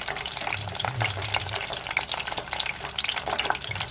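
Cheese sticks in thin wrappers deep-frying in a small pot of hot oil: a steady crackling sizzle of many small pops.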